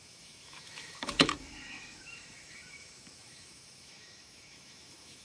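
A quick cluster of small, hard clicks about a second in, from acorns and acorn caps being handled, over a faint steady background hiss.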